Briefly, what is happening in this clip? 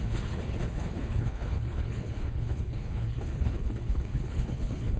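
Double-stack container well cars rolling past close by: a steady rumble of steel wheels on rail with clacking from the wheels.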